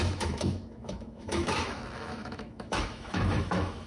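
Steel front cover of a breaker panel being handled and taken off: a run of knocks and clicks, the loudest about one and a half seconds in.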